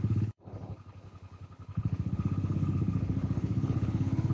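Motorcycle engine running while riding, with a rapid, even beat of firing pulses. It cuts out for an instant about half a second in, runs quieter for about a second and a half, then comes back louder.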